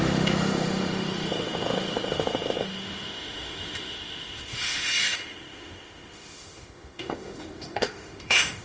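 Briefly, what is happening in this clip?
Metal parts of a washing machine motor clicking and clinking on a concrete floor as the motor is taken apart by hand: bolts, nuts and housing pieces knocked and set down, with a few louder knocks.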